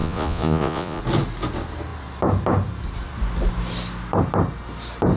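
Knocking on the VW Crafter van's sheet-steel wall panels, which are lined with foil-faced butyl sound-deadening mat. A few softer taps come first, then sharper knocks in quick pairs, three times.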